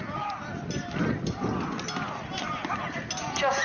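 Battle re-enactment melee: many men shouting at once over scattered sharp knocks of weapons striking shields and each other, with horse hoofbeats coming in near the end.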